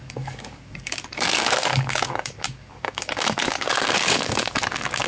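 Foil blind bag crinkling and rustling in the hands as it is opened: one stretch starting about one and a half seconds in, then a louder one from about three seconds on.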